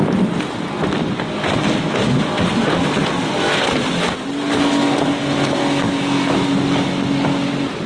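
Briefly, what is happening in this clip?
Outboard-powered boats running fast through choppy water: engine noise with spray and rushing water.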